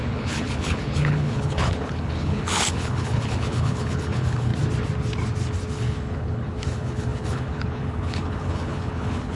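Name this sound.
cloth rubbing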